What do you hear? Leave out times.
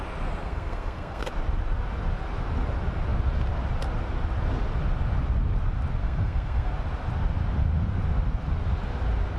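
Roadside street noise.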